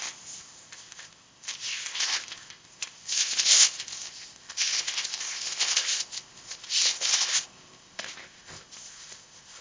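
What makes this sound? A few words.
book pages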